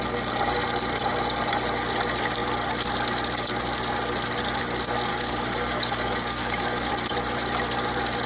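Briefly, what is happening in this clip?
Aquarium filter running: a faint, steady hum with water pouring and trickling, and scattered small clicks.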